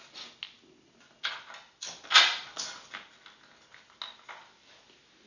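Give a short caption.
Scattered clicks and knocks of hands working on a plastic motorcycle windscreen, fitting its screws into well nuts.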